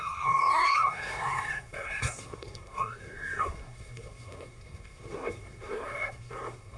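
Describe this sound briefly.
Newborn Kuvasz puppies squeaking and whimpering almost without pause: many short cries that rise and fall in pitch.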